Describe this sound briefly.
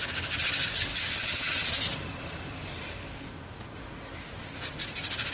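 Brush dry-brushing thick opaque white paint onto watercolour paper.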